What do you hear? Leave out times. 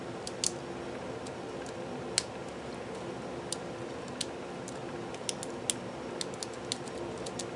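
Tiny 15 mm Maru Nano 3x3 puzzle cube being turned quickly by the fingertips in a solve.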